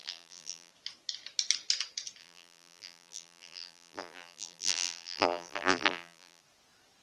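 Hands working apart a plastic 12-volt cigarette-lighter plug: a string of small irregular plastic clicks and rattles, busiest about four to six seconds in.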